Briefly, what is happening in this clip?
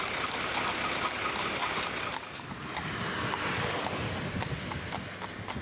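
Horses' shod hooves clip-clopping on an asphalt road at a walk, a steady train of sharp clicks.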